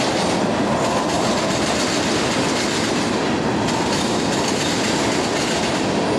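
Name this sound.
freight train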